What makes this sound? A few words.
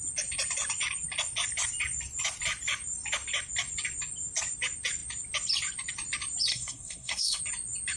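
bird chicks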